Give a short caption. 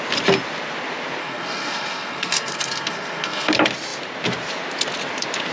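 Scattered small clicks and knocks of hands working a red onion with a knife over a plate.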